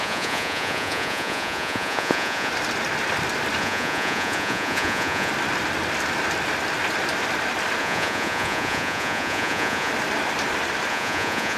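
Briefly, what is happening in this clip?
Steady, unbroken rushing noise of a night storm that does not let up, with a few faint clicks. The recorders call it a constant sound that doesn't stop and take it for continuous thunder.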